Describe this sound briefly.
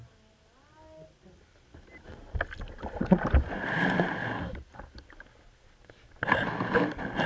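Bathwater splashing and sloshing around a GoPro as a child plays with it in the tub, in two spells.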